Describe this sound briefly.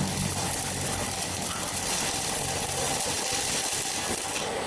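Stick-welding arc from a 2.6 mm electrode, powered by a freshly repaired Rhino 160 inverter welder, burning steadily during a test weld.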